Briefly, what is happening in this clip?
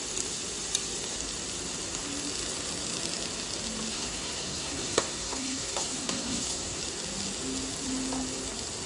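Thinly sliced marinated beef sizzling steadily on a hot Korean barbecue grill plate as it is stirred with metal tongs, with a few sharp clicks of the tongs against the grill.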